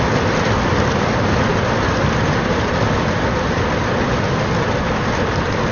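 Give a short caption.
Steady heavy rain falling on a street and nearby surfaces.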